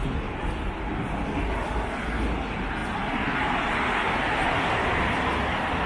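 A passing vehicle's rushing noise, a steady roar without clear pitch that swells from about halfway through and stays loud to the end.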